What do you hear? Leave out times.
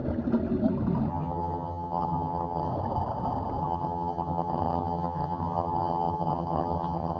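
Underwater sound of air venting from surface-supplied Sea Trek diving helmets: a steady, dense bubbling rumble.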